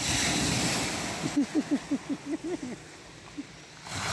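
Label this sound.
sea waves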